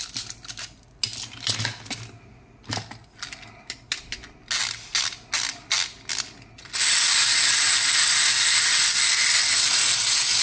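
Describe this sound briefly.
Hard plastic toys and candy packaging being handled and knocked together: irregular clicks, taps and rattles with short pauses.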